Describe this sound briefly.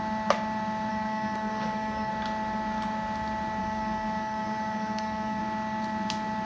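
Milling machine running steadily.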